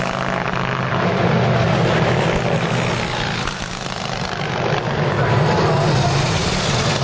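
Antique racing motorcycle engines droning as the bikes run on the track, the sound fading a little about halfway through and then swelling again.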